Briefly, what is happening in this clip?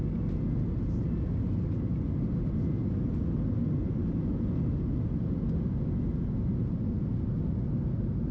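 Steady low rumble of a jet airliner's cabin noise, engines and airflow, unchanging throughout.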